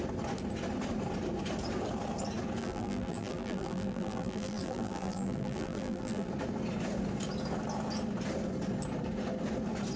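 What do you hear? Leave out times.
Power press running with a steady mechanical hum, with scattered light metallic clicks as forged steel steering cones are handled and set on its die.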